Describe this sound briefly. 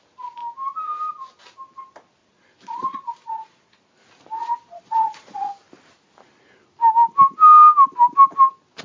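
A man whistling a tune in short, wavering phrases.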